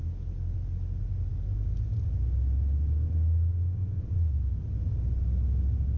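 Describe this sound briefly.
Low rumble of road and engine noise inside the cabin of a moving Mercedes-Benz A200 (W177) with a 1.33-litre turbocharged four-cylinder.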